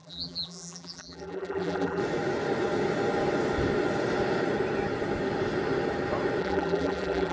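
Oil pouring into a tall square quench tank, its pitch rising as the tank fills, with a few bird chirps. About one and a half seconds in this cuts to the loud steady roar of a running forge.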